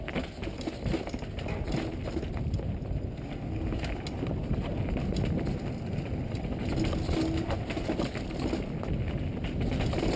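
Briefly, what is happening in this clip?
Mountain bike running fast down a dirt singletrack, heard from a helmet-mounted camera.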